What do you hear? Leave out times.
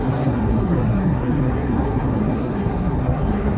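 Large ro-ro ferry's engines under way: a steady low drone with a few constant hum tones.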